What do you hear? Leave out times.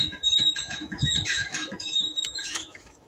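Horses eating hay at a feeder.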